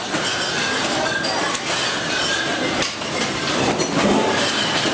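Shelving and goods in a grocery store rattling and clattering without letup as the building shakes in a strong earthquake, with many knocks and clinks.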